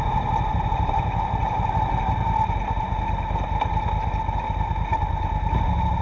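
Motorcycle engine running at low speed, a steady low rumble as recorded by the bike-mounted dashcam's own microphone, muffled with the highs cut off.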